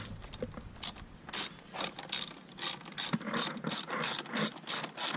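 Hand socket ratchet being worked on a bolt, its pawl clicking in a steady run of about three to four clicks a second that starts about half a second in.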